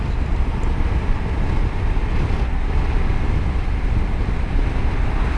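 Steady wind rushing over the microphone of a moving Honda Africa Twin 1100 motorcycle, with a low, even rumble of engine and road noise beneath it.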